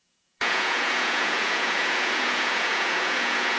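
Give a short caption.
Steady drone of a light single-engine propeller plane's engine and rushing air, heard inside the cockpit on final approach.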